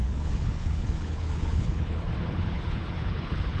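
Steady road noise of a car driving along, a low rumble with wind buffeting the microphone.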